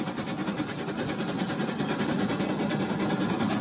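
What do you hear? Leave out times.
Toy train running on plastic track.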